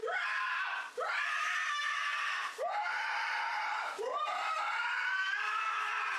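A man's voice screaming loudly: four long screams back to back, each sweeping up in pitch at the start and then held, the last lasting nearly three seconds.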